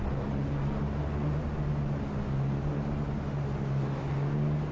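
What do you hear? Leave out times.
Boat engine running steadily: a low, even drone with a rush of water and wind over it.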